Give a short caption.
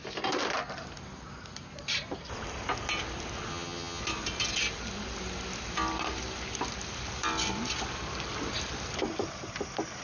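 Puris deep-frying in hot oil with a steady sizzle, and frequent short clinks and knocks of a metal utensil against the pan.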